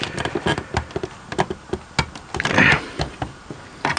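Hard plastic parts of a toy carbon-freezing-chamber playset clicking and knocking as its lift mechanism is worked by hand, with one longer, louder scrape about three seconds in.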